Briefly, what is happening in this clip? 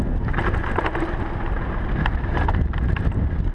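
Wind rushing over a GoPro microphone on a downhill mountain bike at speed, with the tyres rumbling over rocky dirt and the bike clattering through many short knocks and rattles on loose stones and roots.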